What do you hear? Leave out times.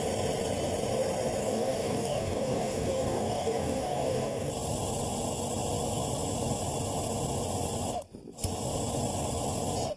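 Plumbing torch hissing steadily as it heats a copper tee fitting to sweat-solder it into a copper water line.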